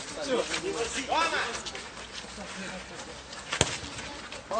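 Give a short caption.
Footballers shouting to each other during play.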